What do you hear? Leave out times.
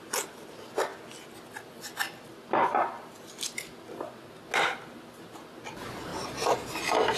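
A taped-up walnut wood box being handled and its masking tape pulled off: scattered knocks and taps of wood on wood, some with a short scraping rasp.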